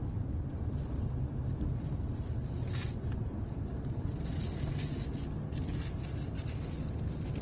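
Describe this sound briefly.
Car driving on a road, heard from inside the closed cabin: a steady low rumble of engine and tyres.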